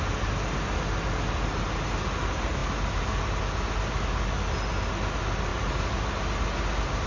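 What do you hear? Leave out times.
River car ferry's engine running with a steady low rumble as the ferry pulls away from the landing.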